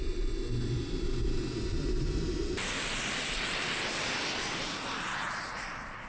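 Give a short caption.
Small model jet turbine on a large radio-controlled glider, running with a steady whine of several high tones over a hiss.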